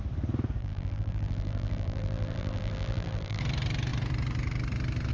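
Honda ATV engine running at a steady, low throttle, its rumble pulsing. A hiss joins in about three and a half seconds in.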